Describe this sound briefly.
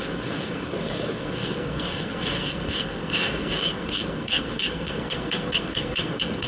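A sieve sifting flour and cocoa powder into a stainless steel mixing bowl. It goes as a run of quick taps.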